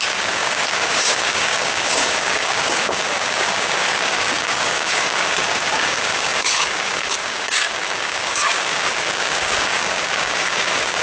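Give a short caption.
Beef and onions sizzling in a frying pan over a charcoal shichirin: a steady crackling hiss with scattered sharp pops.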